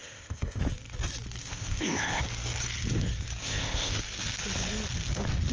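Dry scrub burning close by, with many sharp crackles and snaps over a steady low rumble, while people shout indistinctly in the background.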